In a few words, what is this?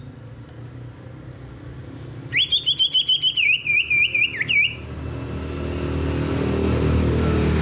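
songbird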